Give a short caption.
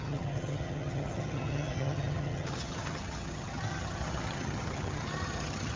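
Bus engine rumbling, heard from inside the moving bus.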